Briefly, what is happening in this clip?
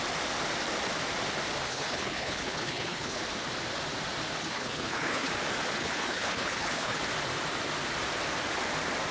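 Creek water rushing steadily over a rocky riffle, small rapids of white water splashing over the stones.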